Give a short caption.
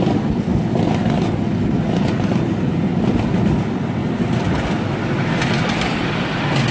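Miniature railway train running, heard from a riding carriage: a steady low rumble of the wheels on the rails.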